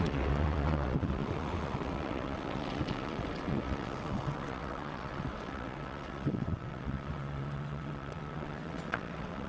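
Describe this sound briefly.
Wind buffeting the microphone over the rumble of a car driving on a snowy road.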